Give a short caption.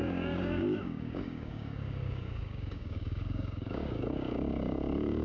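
Dirt bike engine running under way, its pitch repeatedly rising and falling as the throttle is opened and eased off.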